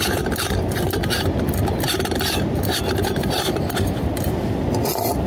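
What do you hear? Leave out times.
Metal scraping, rubbing and clinking as a stainless steel stovetop coffee maker is filled with grounds and fitted to a small gas canister stove.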